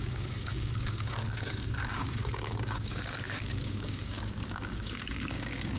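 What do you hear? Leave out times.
Water from a rain barrel spout pouring and splashing as small plastic containers are rinsed under it by hand, with scattered light plastic clatters, over a steady low hum.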